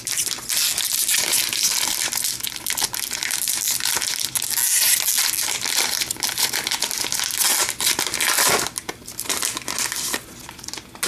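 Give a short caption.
A plastic trading-card pack wrapper being crinkled and torn open by hand.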